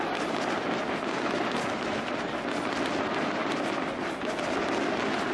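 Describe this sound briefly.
Large fireworks display: aerial shells bursting with many rapid, overlapping bangs and crackles, keeping up without a pause.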